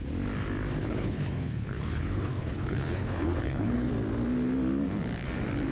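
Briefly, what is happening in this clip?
Motocross bike engine revving hard, its pitch climbing and dropping again and again as the throttle opens and closes, heard close up from a camera mounted on the bike.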